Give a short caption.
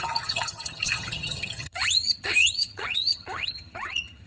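Water from a kitchen tap running steadily into cupped hands in a sink.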